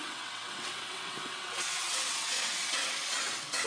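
Compressed-air hiss from a GMC Tu-Way Cuber's pneumatic cylinders as they push a block through the cutter. The hiss grows louder about one and a half seconds in, and a sharp burst of air comes near the end.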